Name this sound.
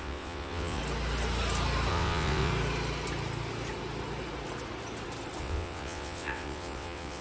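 traffic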